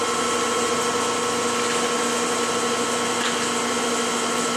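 Steady mechanical hum of running shop machinery, with a few constant tones, and a single faint click about three seconds in.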